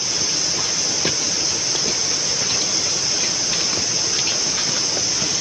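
Insect chorus in tropical forest: a steady, unbroken high-pitched shrill drone.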